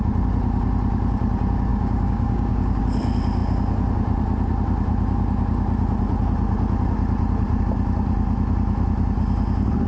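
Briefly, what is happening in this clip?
Motorcycle engine running at low speed in slow traffic.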